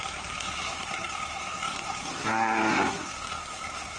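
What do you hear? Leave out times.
Iseki 7020A tractor engine running.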